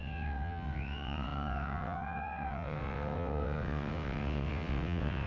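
Roller coaster car running along its track: a heavy rumble and rushing wind on the microphone, with riders' high drawn-out screams and whoops rising and falling over it.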